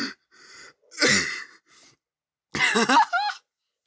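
A person laughing hard in three loud, breathy bursts, the last ending in a wavering, high-pitched squeal.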